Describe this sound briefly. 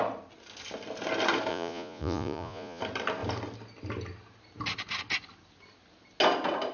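Aluminium pots and a colander clattering and clinking while boiled legumes are drained and moved into a bowl, with rattling stretches and a few sharp metal clinks.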